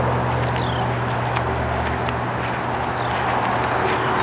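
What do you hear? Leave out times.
Steady high-pitched chorus of insects trilling in a summer field.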